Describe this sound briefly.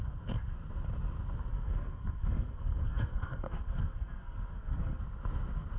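Jeep driving slowly over a rough dirt road: a steady low rumble of engine and tyres, with wind buffeting the outside-mounted microphone and scattered knocks and rattles over the bumps.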